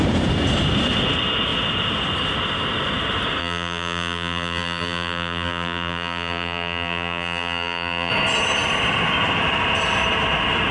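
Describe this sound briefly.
HO-scale model freight train running on the layout's track: a steady rumble with the clicking of wheels over rail joints.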